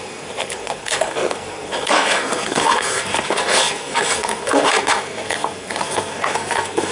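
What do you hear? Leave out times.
Cardboard box being opened by hand: irregular scrapes, rubs and light taps of card on card as the box slides and its lid flap is lifted.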